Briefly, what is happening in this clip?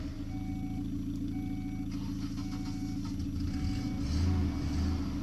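Pickup truck engines running: a steady low engine hum throughout.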